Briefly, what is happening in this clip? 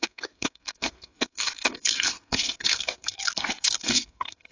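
Crisp papad crackling as it is broken and crumbled by hand over a plate of rice, mixed with crunchy chewing. The sound comes as irregular crisp crackles.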